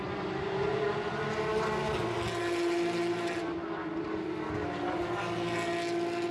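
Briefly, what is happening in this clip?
Racing car engines at high revs as several cars pass one after another, the engine note rising and falling with stepped changes in pitch as they shift gears.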